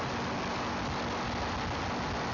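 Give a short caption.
Speeco 212cc single-cylinder Honda-clone engine running steadily on a test drive, its speed drifting up and down slightly.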